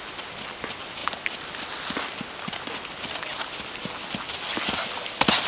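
Hoofbeats of a 13.3-hand palomino pony (half Dartmoor, half Quarter Horse) cantering on grass: soft, irregular thuds that get louder in the last half second as the pony comes close.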